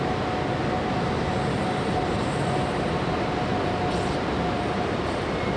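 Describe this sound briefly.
Steady rushing of a mountain stream.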